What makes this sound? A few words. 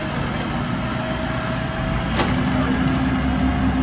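engine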